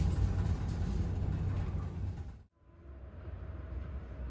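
Running noise of a moving passenger train heard inside the coach: a steady heavy low rumble. About three seconds in it gives way to a quieter rumble with a faint hum as the train arrives at a station.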